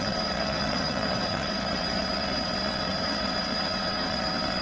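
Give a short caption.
News helicopter's engine and rotor running steadily in flight, a constant drone with several steady humming tones.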